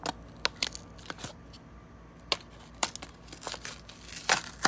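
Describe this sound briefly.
A Hot Wheels blister pack being torn open by hand: the cardboard backing card rips and the plastic bubble crinkles.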